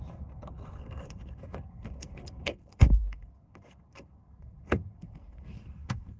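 A few sharp plastic clicks and knocks as a 3D-printed cover is pressed onto a car's roof grab-handle mount, over rustling handling noise. The loudest is a click with a dull thump a little before the middle.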